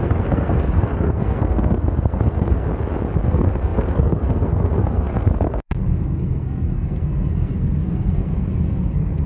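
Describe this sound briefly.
Car driving along a paved road: a steady rush of wind and road noise.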